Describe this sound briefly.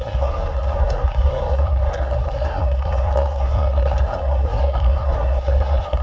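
Steady low rumble with a droning hum from a bicycle ride as heard through a camera mounted on the handlebars of a road bike climbing a paved road: road vibration and buffeting on the mic, with a few faint clicks.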